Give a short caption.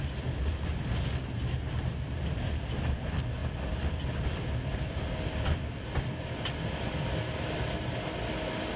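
Tram in motion, heard from inside the car: a steady heavy rumble of wheels on rails with scattered clicks and rattles.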